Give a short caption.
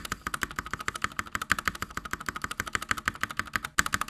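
Typing on an Epomaker GK96S mechanical keyboard with brown tactile switches and thick PBT keycaps: a fast, steady clatter of keystrokes.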